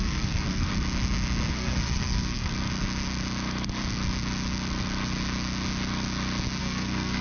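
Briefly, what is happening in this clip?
Crackling hiss of a welding arc as a steel pole is welded at its base, over the steady running of a small engine.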